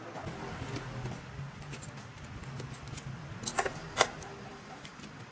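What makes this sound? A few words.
tongs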